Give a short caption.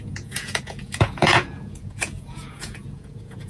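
Hands working at a mascara's packaging to open it: scattered small crinkles and clicks.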